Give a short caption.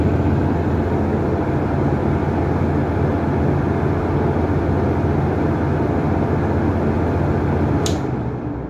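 Lanson style 4 fan with a triangle-bladed propeller running at its turbo speed, a steady rush of air over a motor hum.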